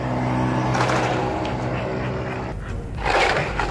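Leashed pit bull-type dog barking in loud, sudden bursts from about three seconds in as it lunges at a decoy during bite training, over a steady low hum.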